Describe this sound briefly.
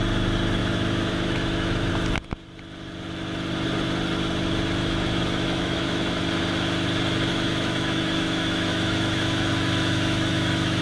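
Helicopter turbine engine and rotor running steadily, heard from inside the cabin as a constant drone with several steady tones.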